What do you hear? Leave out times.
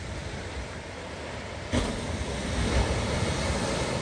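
Small sea waves breaking and washing up a sandy beach.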